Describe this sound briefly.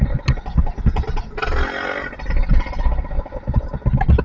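Two-stroke engine with a 52 mm single-ring piston and a Master Blaster muffler running on the move, revving up in two short bursts over a low rumble, with rattling and several sharp knocks.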